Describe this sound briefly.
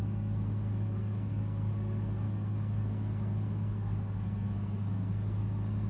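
Cabin noise of a moving Taiwan Railways electric train.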